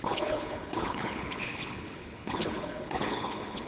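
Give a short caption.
Tennis rally on a hard court.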